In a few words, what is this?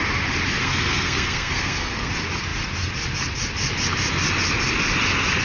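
sea waves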